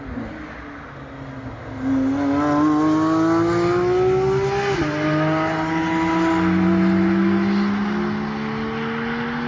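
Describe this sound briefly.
Sports cars accelerating hard out of a corner one after another, each engine climbing in pitch and stepping down at upshifts. Two loud passes.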